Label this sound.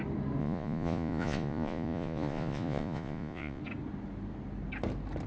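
bird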